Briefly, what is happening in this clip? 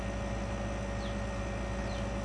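Steady mechanical hum with a constant whine.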